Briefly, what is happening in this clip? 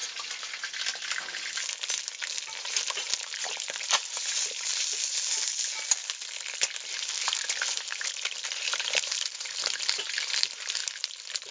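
Chicken leg pieces frying in hot oil in an iron wok, a steady sizzle and crackle of spattering oil.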